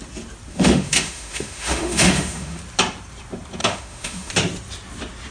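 A screwdriver backing out the screws of a sheet-metal breaker panel cover: scattered clicks and light metal knocks, the loudest about half a second in.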